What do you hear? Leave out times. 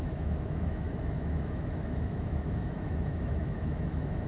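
A Scania L94UB bus's rear-mounted diesel engine idling steadily with the bus at a standstill, heard from inside the rear of the cabin, with a faint steady high tone above it.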